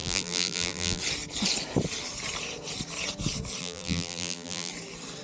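Quick repeated scratchy strokes of a finishing tool rubbing across a fresh concrete surface, with a few dull knocks underneath.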